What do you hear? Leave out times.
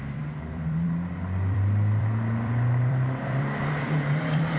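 Audi 80 B4's 2.0-litre four-cylinder (ABK) engine through a stainless-steel Supersport exhaust, accelerating toward the listener with rising pitch.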